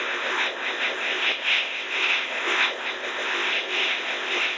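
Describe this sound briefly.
Ship's whistle of the ocean liner SS Oriente (later the troopship Thomas H. Barry), sounding one long, unbroken blast that holds several steady tones over a rough, hissing edge.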